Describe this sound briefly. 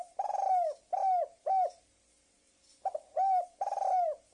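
Spotted dove (tekukur) cooing, played as a lure call: four repeated phrases, each of about five notes (a short note, a longer fuller coo.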